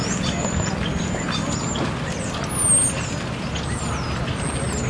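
Outdoor ambience: a steady low rumble with many short, high, thin bird chirps and whistles, some gliding down in pitch.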